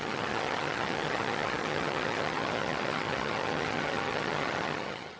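A waterfall pouring over rock ledges into a pool, a steady rush of falling water. The rush drops to a quieter water sound near the end.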